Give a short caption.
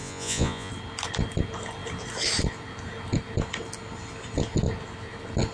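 Computer keyboard and mouse clicks: a dozen or so sharp single clicks at uneven gaps, some in quick pairs, while a value is typed into a settings box and windows are clicked between.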